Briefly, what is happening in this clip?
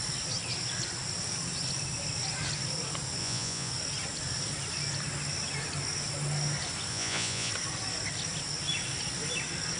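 Steady outdoor chorus of insects, a continuous high-pitched trilling, over a low steady hum, with a few faint chirps and light clicks scattered through it.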